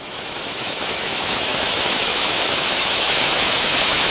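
Diwali flower pot (cone fountain firework) burning, its jet of sparks giving a loud, steady hiss that swells over the first couple of seconds and then holds.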